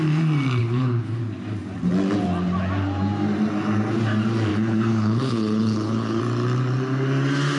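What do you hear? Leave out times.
Peugeot 106 rally car engine slowing for a tight bend, its pitch falling as it comes off the throttle. It runs at low revs through the corner.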